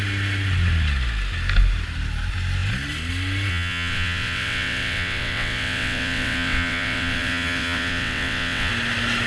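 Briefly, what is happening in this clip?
Arctic Cat four-stroke snowmobile engine running on a trail.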